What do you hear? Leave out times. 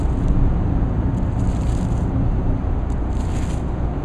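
Paint roller on an extension pole working wet roof coating into reinforcing fabric, a few soft swishes, over a steady low rumble.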